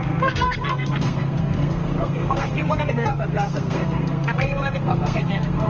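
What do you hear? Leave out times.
A vehicle engine hums steadily, heard from inside while riding, with people's voices talking over it.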